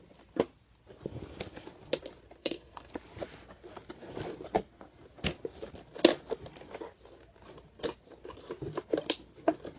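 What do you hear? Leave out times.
Toy packaging being handled: cardboard and plastic rustling.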